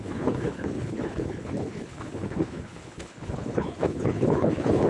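Wind buffeting the microphone in uneven gusts. It eases briefly about two and a half seconds in, then blows harder.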